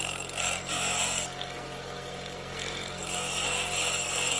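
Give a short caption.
Bench grinder motor running steadily while a dull steel twist drill bit is held against its grinding wheel to sharpen the cutting edge.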